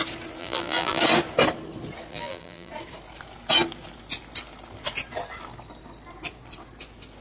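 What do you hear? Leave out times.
Scattered sharp clicks and knocks of cookware at a stovetop pot: a metal lid, the pan and a spatula.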